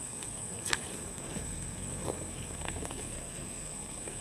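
Insects trilling in the swamp vegetation: a steady high-pitched buzz, with a fainter short chirp repeating about two to three times a second. One short click about a second in.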